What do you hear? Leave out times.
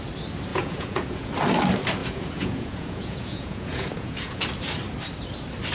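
Kittens scampering and scuffling on a gravel and dirt floor, making faint scratchy rustles.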